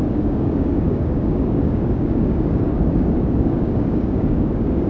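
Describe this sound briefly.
Steady, unbroken low rumbling noise, an added calming background sound track like brown noise or a distant engine drone, with no rhythm or change in level.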